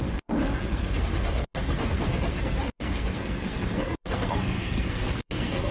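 Coloured pencil scratching on paper as a drawing is coloured in. The sound is cut by short silent gaps about every second and a quarter.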